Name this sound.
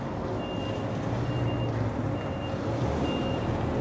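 reversing alarm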